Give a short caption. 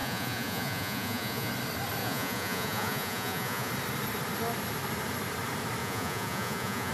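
Steady rush of a small waterfall pouring into a shallow rock pool, with the voices of people bathing in it.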